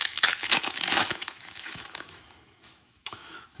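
A baseball card pack's wrapper being torn open and crinkled by hand: dense crackling for about two seconds that then fades away. A single short click follows a little after three seconds in.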